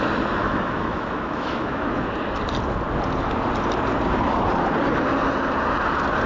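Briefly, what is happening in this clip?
Outdoor road noise: a steady low rumble of vehicles, swelling at times.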